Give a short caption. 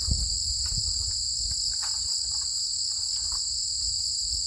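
Steady chorus of insects shrilling in two unbroken high-pitched bands.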